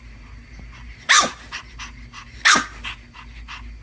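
Pug puppy giving two short, sharp barks about a second and a half apart, with fainter small sounds in between.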